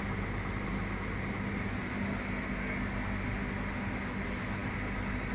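Steady whir of a 4-ton floor-standing air conditioner's indoor unit running, its blower fan on, with a constant low hum beneath.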